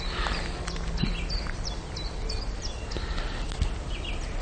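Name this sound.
outdoor ambience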